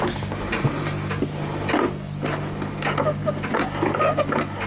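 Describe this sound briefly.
Plastic beam-engine water pump model working.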